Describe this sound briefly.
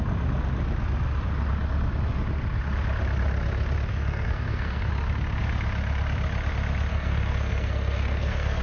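The 2.5-litre four-cylinder diesel engine of a 1969 McCormick 434 tractor, running steadily.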